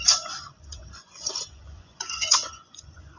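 Metal spoon clinking and scraping against a ceramic bowl, a few sharp clinks with a brief ring, with soft chewing in between.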